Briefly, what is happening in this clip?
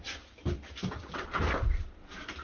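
Irregular footsteps and knocks of a person walking, with rubbing and bumping of a handheld phone against a hand and clothing.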